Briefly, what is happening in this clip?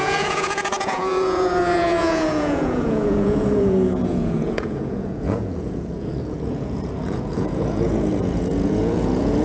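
Yamaha XJ6 inline-four motorcycle engine with an open, de-baffled exhaust, heard from the rider's seat while riding.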